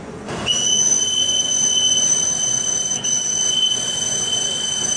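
Boatswain's call blown into the ship's broadcast handset: one long, steady, shrill high note that starts about half a second in and dips slightly in pitch as it ends. It is the naval pipe sounded ahead of a shipwide announcement.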